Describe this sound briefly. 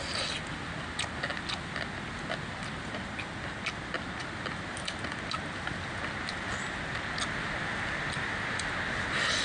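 Eating sounds from hands picking through a plate of cooked banded bullfrogs and biting into the pieces: scattered sharp clicks and crunches.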